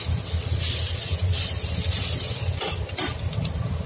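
A wooden spatula stirring and scraping grated radish stir-fry in a nonstick frying pan, over a low steady hum. Two sharp knocks about half a second apart come near the end.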